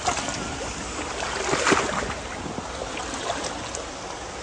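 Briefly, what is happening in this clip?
Creek water running steadily, a continuous rushing with two louder swells, and a few faint clicks.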